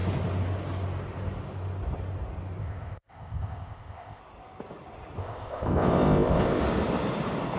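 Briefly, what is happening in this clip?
Seto Ohashi Anpanman Torokko sightseeing train passing at close range.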